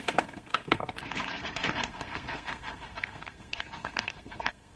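Plastic food packets crinkling and rustling as diced ham and then grated cheese are shaken out into a ceramic bowl, a dense run of small crackles that stops about four and a half seconds in.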